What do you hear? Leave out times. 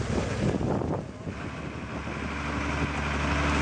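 Fendt 514C tractor engine running steadily under load while driving a Claas Liner 2900 twin-rotor rake through cut grass.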